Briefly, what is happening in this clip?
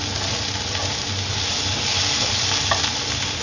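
Sliced bay bolete mushrooms sizzling in a frying pan in olive oil and rendered guanciale fat, stirred with a wooden spatula. A steady frying hiss, with a few light taps of the spatula on the pan.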